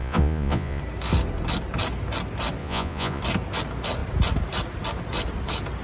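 Hand ratchet wrench being worked in steady strokes, its pawl clicking about four times a second, starting about a second in.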